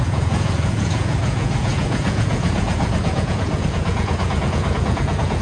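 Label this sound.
truck engine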